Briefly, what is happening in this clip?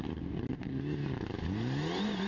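Rally cars on a gravel stage, their engines revving hard and dropping back with each gear change and lift, in three separate passes joined by abrupt cuts. The first car is a Ford Fiesta, and the last is a Mitsubishi Lancer Evolution.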